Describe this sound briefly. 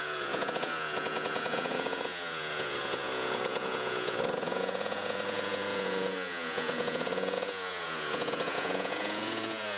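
Kawasaki two-stroke dirt bike engine revved again and again, its pitch shooting up and dropping back in quick blips, with short spells of steady idle between the runs.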